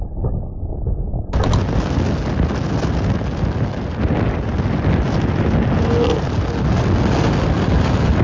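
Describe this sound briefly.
BMW M340i's turbocharged straight-six running at speed through an AWE Track exhaust, with a few sharp bangs from the exhaust over heavy wind and road rush.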